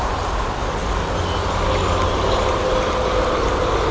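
Steady low wind rumble on the microphone, with a faint steady hum joining about two seconds in.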